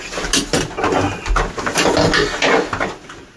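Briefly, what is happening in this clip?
Irregular knocks and clatter of a plastic TV back cover and metal chassis being handled and shifted.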